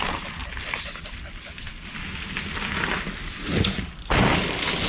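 Mountain bike tyres rolling over a dirt trail, a steady crackling noise, with a couple of heavy thumps about four seconds in.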